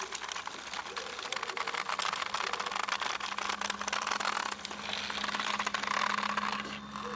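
Battery-powered toy train running along plastic track: a dense, fast rattle of its wheels and wagons on the track, with a steady small-motor hum joining about one and a half seconds in.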